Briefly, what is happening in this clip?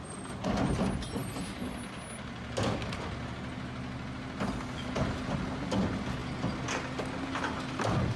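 Front-loading garbage truck running its engine and hydraulics as its front cart arm grabs, lifts and dumps a trash cart.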